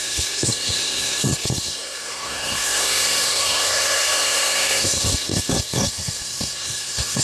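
Wire mesh of a bird cage being cut, a quick run of sharp metallic snips, several a second. About two seconds in, the snipping pauses while a small motor whines up and runs steadily for about three seconds; then the snipping resumes.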